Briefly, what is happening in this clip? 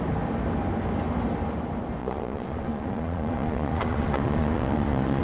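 Mechanical noise in a crash-test hall.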